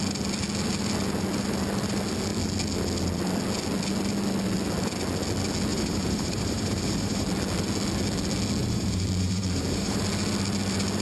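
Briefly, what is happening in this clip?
Model airplane's motor and propeller droning steadily as heard from a camera on board in flight, with a rush of wind over the microphone; the pitch shifts slightly now and then as the throttle changes.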